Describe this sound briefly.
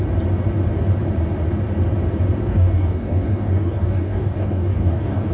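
Steady interior noise of a Bombardier Challenger 350 business jet on approach to land: its two Honeywell HTF7350 turbofans and rushing airflow, with a strong low hum underneath.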